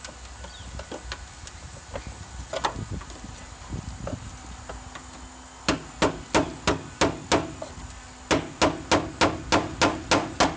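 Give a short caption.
Hammer blows driving a screwdriver against a rusted-in steel fuel-pump lock ring on a Pontiac Firebird's fuel tank, knocking it round to free it. A few scattered knocks come first.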